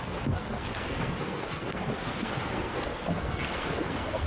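Kayak paddle blades dipping and pulling through the water in fast strokes, with splashing and water rushing along the plastic hull, and a few light knocks.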